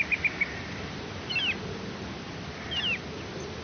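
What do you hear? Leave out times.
Forest wildlife ambience.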